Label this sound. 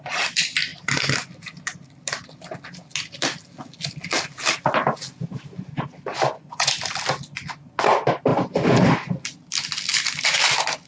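packaging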